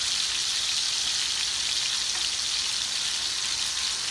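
Ribeye steaks frying in hot oil in a cast iron skillet: a steady sizzling hiss with faint crackles.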